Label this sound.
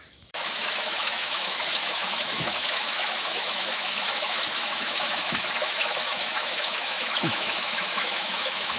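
stream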